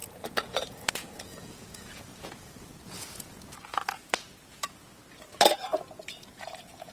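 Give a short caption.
Metal camp kettle and cookware clinking and clanking a dozen or so times as the kettle is handled on its trivet over the fire.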